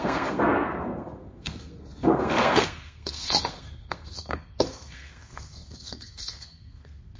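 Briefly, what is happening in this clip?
Sheet-metal chase cap panel being handled and pressed flat after cross-breaking.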